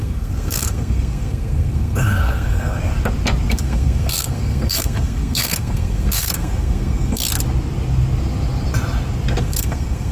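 Ratchet spanner clicking in short bursts, roughly one every half second to second, as the rear axle mounting bolts are snugged up one at a time; a steady low hum runs underneath.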